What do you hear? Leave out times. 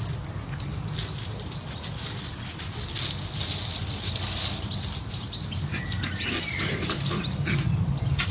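Outdoor ambience: a steady low rumble with faint bird chirps now and then, and scattered light clicks and rustles.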